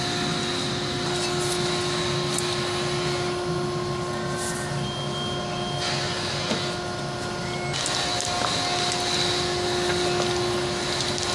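Steady machine hum at a constant pitch, with a few faint clicks and knocks from handling parts.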